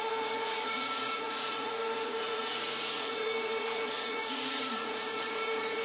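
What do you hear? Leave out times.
PhlatPrinter MKII CNC machine cutting foam board: its spindle runs with a steady whine while the drive motors move the foam sheet and carriage. The motors' shorter tones start, stop and shift in pitch as each move changes, with a hiss of cutting that comes and goes.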